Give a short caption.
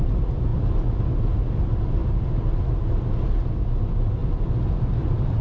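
Steady low rumble of a car's tyres and engine on a wet road, heard from inside the cabin.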